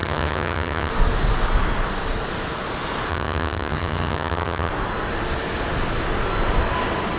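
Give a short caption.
Airbus A320neo's twin turbofan engines at takeoff thrust, a steady jet rush with a faint high whine.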